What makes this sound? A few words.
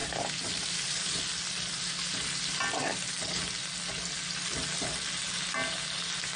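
stir-frying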